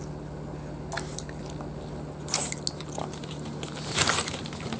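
A Frenchton puppy chewing food, with scattered crunches. The loudest cluster of crunches comes about four seconds in.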